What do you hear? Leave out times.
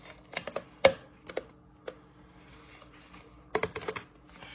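Fingers pressing and tapping down into a cardboard cornstarch box to pack the starch tight.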